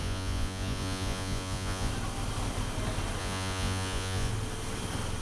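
Steady low engine rumble on a ferry's enclosed vehicle deck, with one sharp metallic click near the end.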